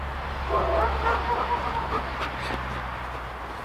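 Young dog barking in a short run starting about a second in, over a steady low hum.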